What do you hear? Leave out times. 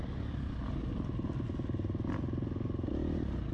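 Off-road dirt bike engine running steadily under varying throttle, close to the camera on the bike being ridden, with knocks and rattles from the bike over the rough trail.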